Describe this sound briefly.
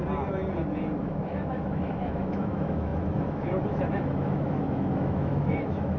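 Detroit Diesel Series 50 engine of a 2001 Gillig Phantom transit bus running steadily.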